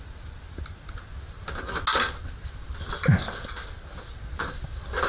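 Clattering and knocking as gear and a wet/dry vacuum's corrugated hose are handled: a few sharp knocks, the loudest about one and a half seconds in, and a dull thud about a second later.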